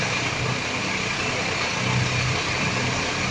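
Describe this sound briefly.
Steady background hum and hiss with a low rumble, unchanging throughout.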